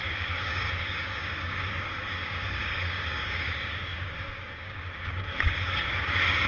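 Wind buffeting an action camera's microphone and skis hissing on packed snow at speed, a steady rushing noise. It drops briefly about four seconds in, then a knock comes and the hiss grows louder.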